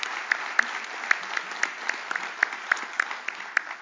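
Audience applauding, with many individual sharp claps standing out; the applause fades away near the end.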